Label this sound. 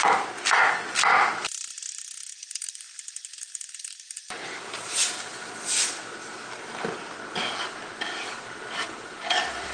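kitchen knife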